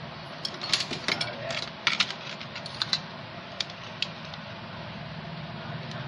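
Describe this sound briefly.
A smartphone handled on a workbench.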